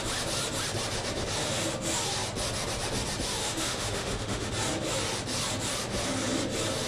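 Hand sanding with 120-grit sandpaper on a pad, scuffing the cured fiberglass rail of a foam board: quick back-and-forth rasping strokes, one after another. The scuffing smooths the rough glass edge and roughens the surface so the next layer of fiberglass bonds to it.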